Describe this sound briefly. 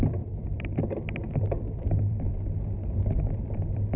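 Steady low rumble of wind buffeting the camera microphone, mixed with the tyre noise of a gravel bike on Panaracer GravelKing SK 700x43 tyres rolling fast down a dirt road. Scattered small clicks and rattles sound from gravel and the bike.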